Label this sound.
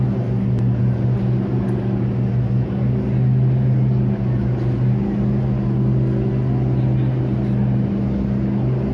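car engine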